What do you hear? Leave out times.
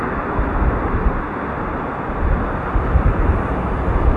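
Steady rushing outdoor noise.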